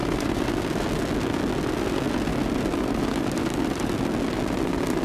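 Falcon 9 rocket's nine-engine first stage in flight, a steady low rumble with faint crackling now and then.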